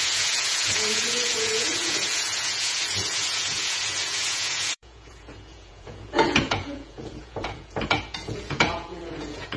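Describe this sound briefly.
Meat and vegetables sizzling loudly as they are stir-fried in a wok.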